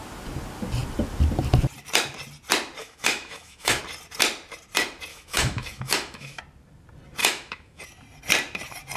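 Hammer blows driving the stuck gear train out of a roller-blind tubular motor's outer tube: about fifteen sharp knocks, roughly two a second, with a short pause midway. A low rumble of handling comes before the first blow.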